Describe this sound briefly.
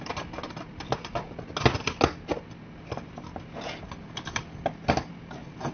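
Scattered small clicks, taps and metallic clinks of hands handling the metal housing, reflector and wiring of an opened stage spotlight, over a faint steady hum.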